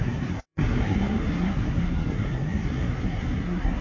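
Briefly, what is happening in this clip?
Boeing 767 cabin noise on final approach.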